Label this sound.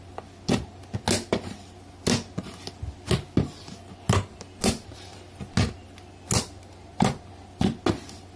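slime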